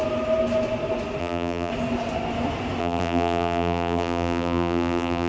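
Seoul Subway Line 4 electric train moving along the platform: traction motors whining in several tones that slowly rise in pitch, over a steady low rumble.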